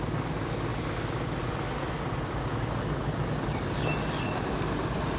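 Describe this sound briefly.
Hino 10-wheeler dump truck's diesel engine idling steadily, an even low hum.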